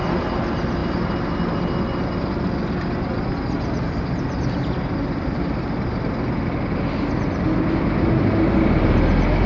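Steady outdoor background of distant traffic rumble, growing a little louder near the end, with a few faint high chirps.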